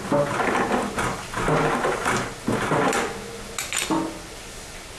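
Metal pipe fittings knocking and clinking as the black iron union and tee on a water heater's gas line are handled. The clinks come about twice a second and stop about three seconds in, followed by two sharp metallic clicks just before four seconds in.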